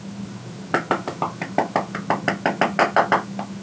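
Fingertips tapping on a smartphone touchscreen, keying numbers into a calculator app: a quick run of about fifteen light taps, around six a second, starting about a second in.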